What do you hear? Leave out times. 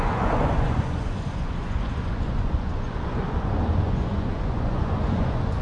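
Steady roar of highway traffic on the overpass, mixed with wind buffeting the camera microphone as the bicycle rides along the paved trail.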